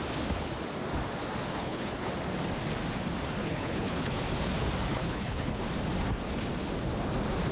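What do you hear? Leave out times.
Whitewater rapids rushing loudly and steadily around a kayak, heard close up from the paddler's own camera, with wind buffeting the microphone.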